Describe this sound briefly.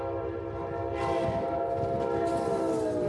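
Amtrak passenger train's air horn blowing for a grade crossing: a long blast, a short one and a longer one.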